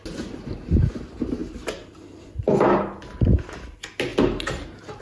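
Handling of a smart lock and its cardboard box: the box is opened and the lock lifted out of its cardboard insert, with a few knocks, scrapes and low thuds on a wooden tabletop, the loudest about two and a half seconds in.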